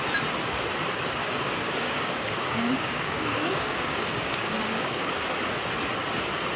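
Steady insect chirring: one constant high-pitched tone over an even background hiss, with a few faint brief pitched sounds in the middle.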